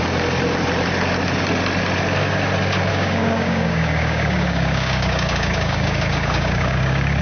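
Toyota Hilux N60 pickup's engine pulling steadily as the truck crawls up a large rock step, the engine note rising about three and a half seconds in as it takes more throttle and stays up. A few sharp clicks sound around the middle.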